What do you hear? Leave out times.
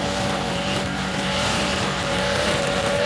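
Backpack brush cutter engine running steadily at high speed with a high, constant engine note, its spinning nylon line cutting grass.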